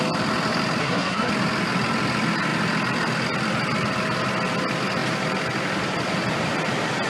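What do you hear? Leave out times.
Caterpillar bulldozer's diesel engine running steadily at idle.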